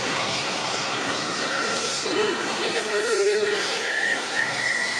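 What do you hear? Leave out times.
Boeing 747's jet engines at taxi power: a steady rumble and hiss.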